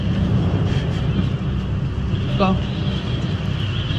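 Steady low rumble of a stopped car's engine running.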